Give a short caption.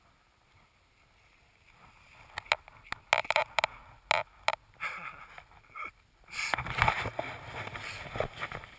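Snowboard sliding down a packed-snow piste.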